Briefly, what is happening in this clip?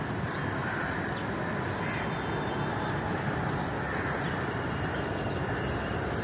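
Outdoor ambience: a steady background rumble with birds calling now and then.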